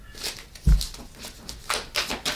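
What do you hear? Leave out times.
Handling noise.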